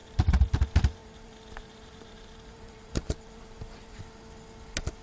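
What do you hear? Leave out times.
Computer keyboard being typed on in four short spells of quick keystrokes with pauses between them, over a faint steady hum.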